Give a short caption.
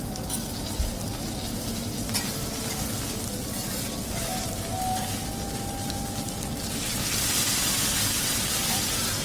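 Thick block of Akita beef sizzling steadily on a hot teppanyaki steel griddle, its juices frying on the plate. A few sharp clicks of the metal spatula and fork on the griddle are heard.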